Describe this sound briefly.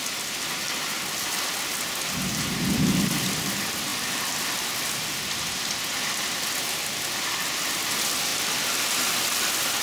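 Steady rain pouring on a wooden deck, lawn and trees.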